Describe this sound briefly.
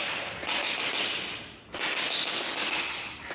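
Electric P90-style gel blaster firing in full-auto.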